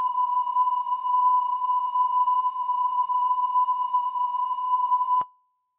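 A steady 1 kHz test tone, the line-up tone played with colour bars, which cuts off suddenly near the end, leaving silence.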